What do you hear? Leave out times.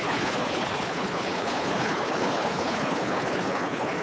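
Small sea waves running up onto a shore.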